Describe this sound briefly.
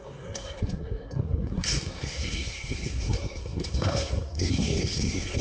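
Handling noises as a small die-cast toy car and its cardboard box are handled and set down on a tile floor: rustling, with many small clicks and knocks, over a low rumble and a steady fan hum.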